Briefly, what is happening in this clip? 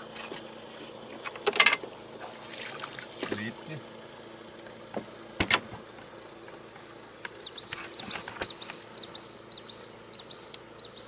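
Steady high-pitched insect drone.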